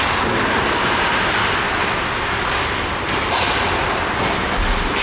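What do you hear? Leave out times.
Ice hockey play on a rink: a steady hiss of skates and rink noise.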